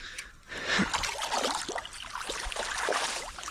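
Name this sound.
fish splashing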